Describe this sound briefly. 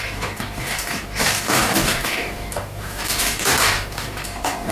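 Cardboard of a large parcel box being cut and pried open along a flap edge.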